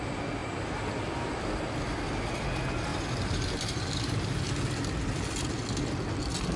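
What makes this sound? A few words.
amusement ride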